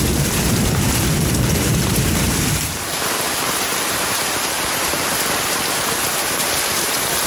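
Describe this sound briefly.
Heavy rain falling. For the first two-thirds a loud low rumble rides over it, swelling and ebbing.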